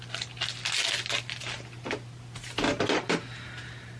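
Foil Pokémon booster packs crinkling as they are handled, then a short clatter of sharp knocks about three seconds in as the camera is knocked out of position, over a steady low hum.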